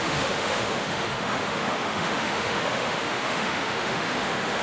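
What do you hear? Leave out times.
Small waves breaking and washing up onto a sandy beach: a steady rush of surf that swells and eases slightly.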